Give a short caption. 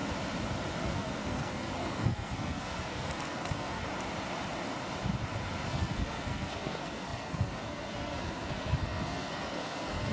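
Steady rushing roar of a tall waterfall plunging off a cliff, with wind buffeting the microphone in irregular low gusts.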